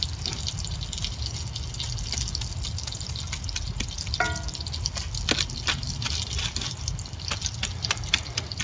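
Campfire embers crackling under a skillet: sparse, irregular sharp ticks and pops over a low steady hum.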